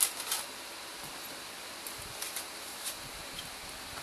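Steady whoosh of a gaming PC's many case and radiator fans running. About a quarter and a half second in, two sharp clicks of plastic as a hand handles the Blu-ray cases stacked on the case and the optical drive front beneath them, with a few fainter ticks later on.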